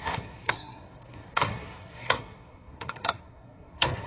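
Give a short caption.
Heavy wrenches straining on a seized, corroded bolt: a low grinding scrape with a run of sharp, irregular metal knocks and clanks.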